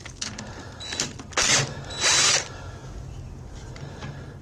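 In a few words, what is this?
power tool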